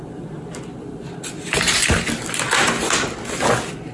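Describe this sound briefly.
Paper sheets and stencils being handled and shuffled by hand.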